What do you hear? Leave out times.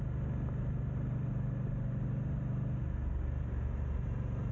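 BMW F900XR's parallel-twin engine pulling the bike along, its note stepping up and down several times with throttle and gear changes. Wind buffets the camera's built-in microphone throughout.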